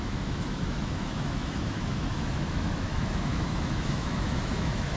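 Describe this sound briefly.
Mountain creek rushing in white water over rocks, a steady noise that grows slightly louder as it gets nearer.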